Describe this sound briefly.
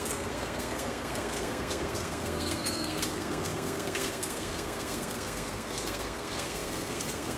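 Fish frying in hot oil in a pan: a steady sizzle with crackling pops.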